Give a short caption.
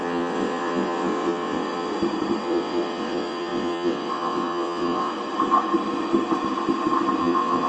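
Navien NCB combi boiler running with its burner lit, a steady hum of combustion and fan noise.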